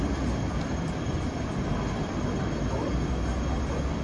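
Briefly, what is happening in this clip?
Hong Kong double-decker tram running along its rails: a steady low rumble.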